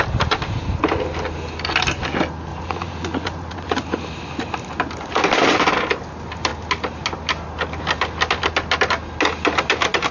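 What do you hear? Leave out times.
Plastic toy cash register being worked by hand.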